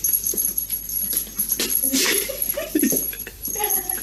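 A domestic cat making a few short, low calls around the middle, among scattered light knocks and clatter as it moves about.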